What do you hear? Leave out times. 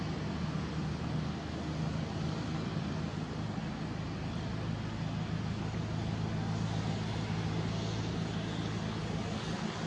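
Cessna Citation X business jet's two rear-mounted Rolls-Royce AE3007 turbofans running steadily at low taxi power as the jet rolls onto the runway and lines up for takeoff.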